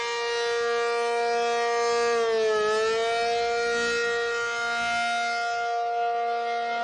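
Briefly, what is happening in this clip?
ACA P-50 rotating outdoor warning siren sounding its steady alert tone.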